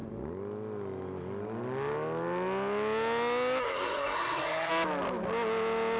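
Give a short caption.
2003–05 Yamaha YZF-R6's 600 cc inline-four engine accelerating hard from a standstill, its pitch climbing steeply through the gears.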